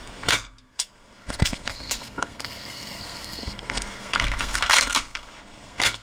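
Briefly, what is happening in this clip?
Tokyo Marui VZ61 Scorpion electric airsoft machine pistol firing, with single shots mixed with rapid full-auto bursts.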